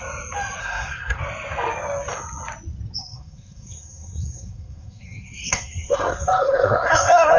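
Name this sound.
rooster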